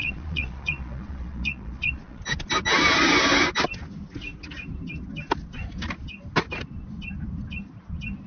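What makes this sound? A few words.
wire stripper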